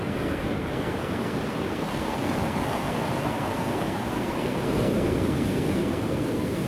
At the seaside, Sound of the waves, Very hot weather
Zoom H2n MS+ XY